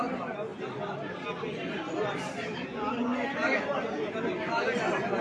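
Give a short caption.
Several people talking at once: overlapping, indistinct chatter of a small crowd, with no single voice standing out.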